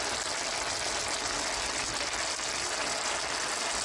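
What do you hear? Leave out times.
Stew chicken bubbling and sizzling in a pan of brown sauce: a steady hiss with many small pops.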